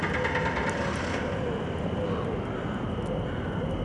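Outdoor ambience of steady, low traffic rumble. A tonal whine of several steady pitches fades out after about a second and a half.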